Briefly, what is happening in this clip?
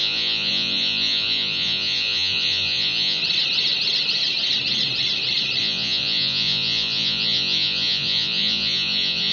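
Hydraulic vehicle lift raising its platform: a steady high buzz over a low motor hum, as a warning buzzer or the pump runs.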